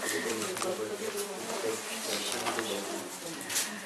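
A dove cooing in low, wavering notes, with a few small clicks and rustles of objects being handled close by.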